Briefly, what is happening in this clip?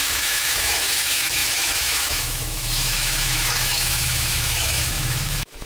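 Fish and potato pieces sizzling as they fry in a kadai, stirred with a steel slotted spoon that scrapes against the pan. The sizzling comes in loud spells, with a lower steady hiss between them.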